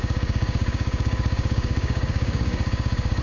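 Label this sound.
dirt bike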